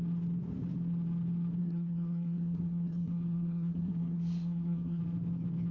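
Steady cabin drone inside an Airbus A350-900 taxiing: a low rumble with one steady humming tone, and a brief hiss about four seconds in.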